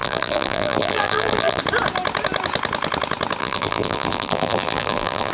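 Tournament paintball markers firing rapid strings of shots, about a dozen a second, without letting up.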